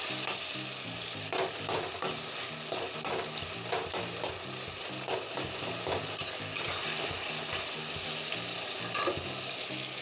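Sliced tomatoes frying in hot oil in a metal kadai with a steady sizzle, cooking down toward a paste. A spatula stirring them scrapes and taps sharply against the pan a dozen or more times.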